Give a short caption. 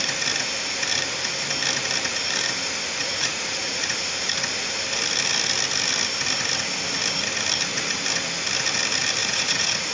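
Seagate Medalist 8630 (ST38630A) hard drive with its cover off, platters spinning with a steady high whine while the head actuator arm seeks rapidly back and forth in a fast, continuous clatter of clicks: the drive is thrashing under several large files being written to many parts of the disk at once.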